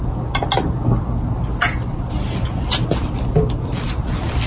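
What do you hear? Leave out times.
Irregular clinks and scrapes of a metal spoon against an open tin can and a ceramic food bowl as wet cat food is spooned out, with a cat eating from the bowl.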